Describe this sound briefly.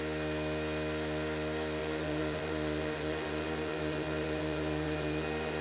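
Small Makita petrol engine running steadily at high speed, driving a water pump under load during a pressure test.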